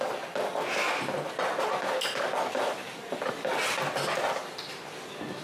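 Steel palette knife scraping and clicking against a palette as oil paint is mixed: a series of short scrapes with a few sharp clicks.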